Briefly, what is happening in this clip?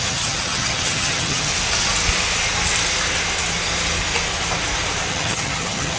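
A heavy vehicle engine runs steadily under an even hiss of wind on the microphone.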